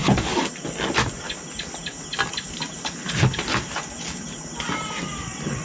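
Kitchen knives chopping eggplant and string beans on plastic cutting boards: irregular knocks of the blades hitting the boards, over a steady high chirring of crickets.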